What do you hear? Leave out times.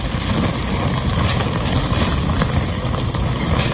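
Burgers and sausages sizzling on a barbecue: a steady hiss with scattered small crackles and pops.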